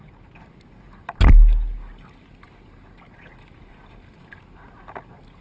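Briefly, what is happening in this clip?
Water washing and splashing along a sea kayak's hull as it is paddled, with a few loud sudden thumps.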